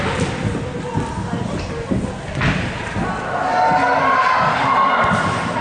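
Broomball game play in an echoing indoor ice arena. There is a sharp knock right at the start and another about two and a half seconds in. Players' indistinct shouts grow louder through the second half.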